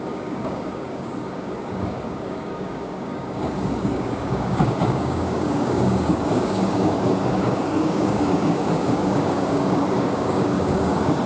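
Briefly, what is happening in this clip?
Diesel-powered limited express train on the move: a steady rumble of engine and wheels on rail.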